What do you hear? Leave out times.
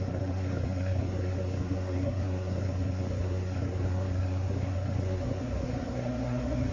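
Kintetsu 6432-series electric train running, heard from inside: a steady rumble with even low humming tones.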